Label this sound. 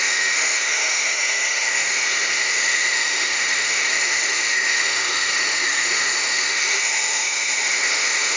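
angle grinder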